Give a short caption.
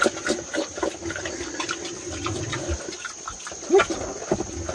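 Wild boars grunting, with a dense run of sharp clicks and smacks throughout like pigs chewing.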